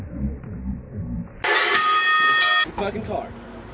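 Voices and laughter, then an abrupt cut to another recording: a steady pitched tone lasting about a second, followed by voices.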